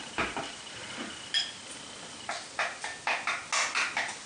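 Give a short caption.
Chopsticks clicking and scraping against a ceramic rice bowl during eating, a run of short light taps.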